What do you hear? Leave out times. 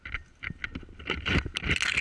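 Footsteps of a person running hard over dry scrub: a quick run of sharp clicks.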